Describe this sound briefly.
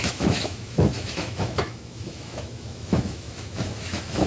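Irregular small clicks, knocks and rustles of objects being handled at close range.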